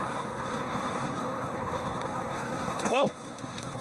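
A loud, short "whoa" shouted by a man about three seconds in, its pitch wavering up and down, over faint steady outdoor background noise.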